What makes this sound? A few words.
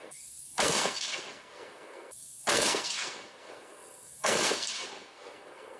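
gunshot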